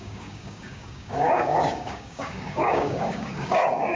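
A group of dogs play-fighting, barking in three loud bouts after a quieter first second; this is rough play, not a real fight.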